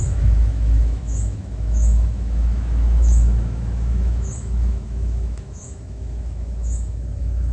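A small bird chirping: seven single short high-pitched chirps, about one a second, over a steady low rumble.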